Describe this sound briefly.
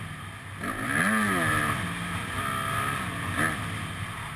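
Motocross dirt bike engine revving up and dropping off again and again as it is ridden around the track, heard close up from the bike.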